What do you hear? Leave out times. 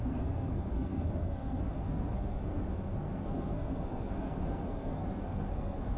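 Low-floor light-rail tram running along the track, heard from inside the rear cab: a steady low rumble of wheels on rail with a faint high steady whine.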